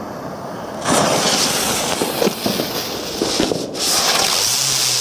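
Panda Feuerwerk 'Kreisel' spinner firework burning: a loud hiss of spraying sparks starts about a second in, with a few sharp crackles. It breaks off briefly just before the four-second mark and then goes on as a steadier, higher hiss.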